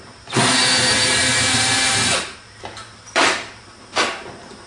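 Cordless drill running steadily for about two seconds, backing a screw out of a wooden shipping crate. Three brief handling noises follow at the crate.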